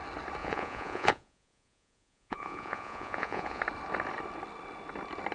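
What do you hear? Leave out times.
LEGO train running along its plastic track, heard from a camera riding on board: a steady electric motor whine with irregular clicks and rattles from the wheels.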